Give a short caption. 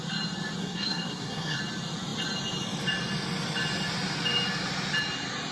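A train running.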